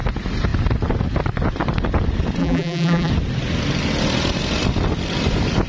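Wind buffeting the microphone on a moving motorcycle, gusty and uneven, over the motorcycle engine running at road speed.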